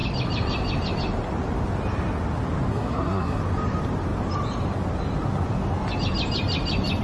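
A small songbird trilling twice, each trill a quick, even run of about ten high notes lasting just over a second, over a steady low background rumble.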